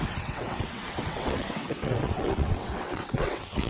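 Wind buffeting the microphone: a steady rushing noise with irregular low rumbling gusts.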